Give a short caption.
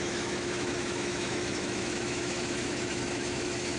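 Tractor-driven threshing machine running steadily as lentil plants are fed into it: a continuous mechanical drone with a steady hum through it.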